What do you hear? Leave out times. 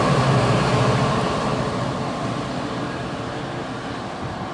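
NJ Transit multilevel passenger train rolling past close by, with a low rumble and hum of wheels and running gear.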